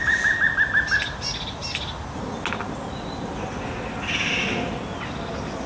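A woodland songbird singing a quick run of about ten repeated whistled notes, falling slightly in pitch, followed by a few fainter chirps. A single sharp click about two and a half seconds in.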